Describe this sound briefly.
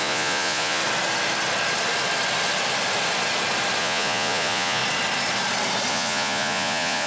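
Claas Jaguar 970 forage harvester running close by as it chops corn silage: a loud, steady rush of engine, cutting head and blown crop.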